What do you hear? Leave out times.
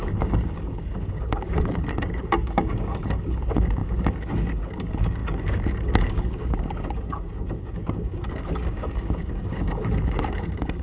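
Steady low rumble of gusty wind and choppy water around a small motorboat, with many small knocks and slaps throughout.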